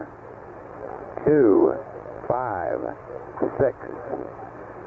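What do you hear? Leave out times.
A male voice over a narrow-band air-to-ground radio link, reading out numbers in short clipped bursts with pauses between, as in a spacecraft data readup. A steady low hum runs underneath.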